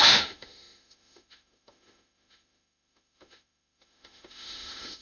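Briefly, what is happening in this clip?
Metal parts handled on a workbench.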